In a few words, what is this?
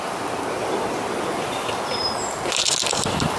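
bird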